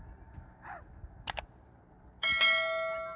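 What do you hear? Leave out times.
Scattered knocks and taps.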